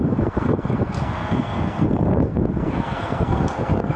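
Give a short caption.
EWS Class 66 diesel-electric freight locomotive, with its two-stroke V12 engine, running steadily as it moves slowly through the yard.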